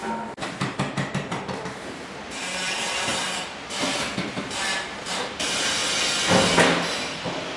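Three-roll plate bending machine rolling a mild-steel sheet into a cylinder. A quick run of metallic clicks comes first, then a loud rushing, scraping noise in several stretches as the sheet passes through the rollers.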